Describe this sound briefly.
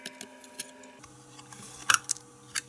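Irregular sharp clicks and scrapes of a screwdriver and knife prying and cutting at the sealant around the metal cover of a throttle body's mass air flow sensor housing, over a steady low hum.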